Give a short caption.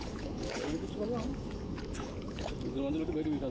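Fish thrashing in a cast net being drawn in through shallow water, with irregular splashing and sloshing.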